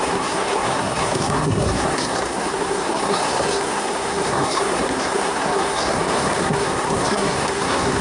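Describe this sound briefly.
Bicycle riding along a paved path.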